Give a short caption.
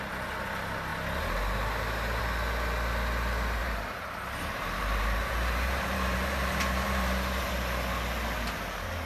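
FTI fire truck's engine idling steadily with a deep, even hum.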